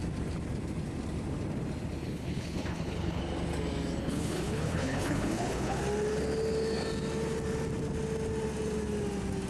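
Komatsu forklift's engine running steadily, then revving up about halfway through with a rising whine that levels off into a steady tone as the hydraulic lift raises the telescoping mast.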